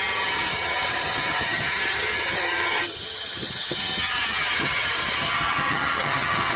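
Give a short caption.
Metal being cut or ground with a workshop tool, a continuous harsh sawing sound with whining tones that shift in pitch.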